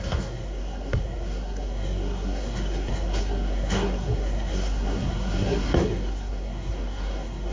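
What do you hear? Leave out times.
Small metal parts handled with gloved hands inside a sandblasting cabinet: scattered knocks and clicks.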